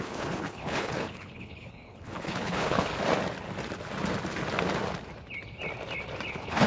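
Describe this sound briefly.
Heavy sacks of chicken feed rustling and scraping as they are dragged and heaved onto a hand truck.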